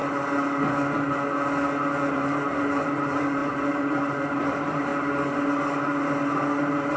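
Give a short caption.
Hakone Tozan Railway Mo 1 electric car running, heard from on board.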